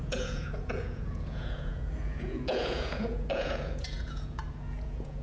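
A man drinking water from a glass close to a microphone: a few short gulps and breaths, the loudest about three seconds in, over a steady low electrical hum.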